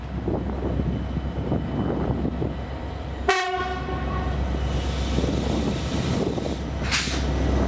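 Vossloh Euro 4000 (class 335) diesel locomotive hauling a log train past at low speed, its two-stroke V16 engine giving a steady low drone that grows a little louder as it comes alongside. A short blast of the locomotive's horn sounds about three and a half seconds in, and a brief hiss comes near seven seconds.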